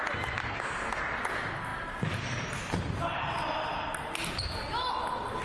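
Table tennis ball clicking against paddles and the table in a fast rally: a quick series of sharp clicks with the echo of a large sports hall.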